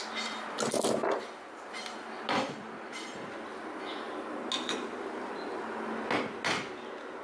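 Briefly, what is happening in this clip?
Steel-cored microwave-oven transformers clinking and knocking as they are picked up, set down on concrete and stacked on one another. There are a dozen or so sharp metal impacts at irregular intervals, some in quick little clusters.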